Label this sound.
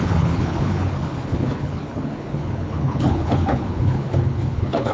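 rumble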